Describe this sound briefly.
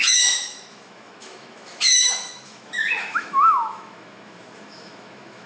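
Cockatiels calling.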